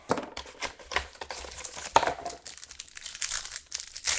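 Plastic wrapper of a 2013 Absolute Football trading-card pack being torn open and peeled off the cards, crinkling in a run of irregular crackles, with sharper snaps at the start and about two seconds in.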